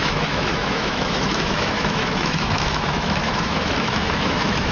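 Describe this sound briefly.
Lego train's small electric motor running and its wheels rattling along plastic track, picked up by a camera riding on the train.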